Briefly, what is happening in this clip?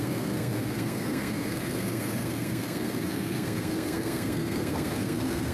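Märklin H0 model train running steadily.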